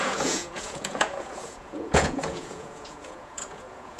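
A 1963 Royal FP typewriter being handled and tipped up onto its side. A brief rubbing scrape at the start, a few light clicks, then one sharper knock about two seconds in and faint clicks near the end.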